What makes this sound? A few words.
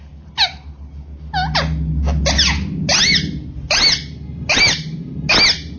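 parakeet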